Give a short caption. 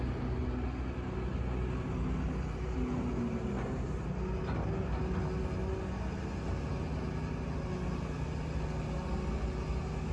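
Caterpillar 320E L hydraulic excavator running: the diesel engine holds a steady hum while the boom and arm are worked.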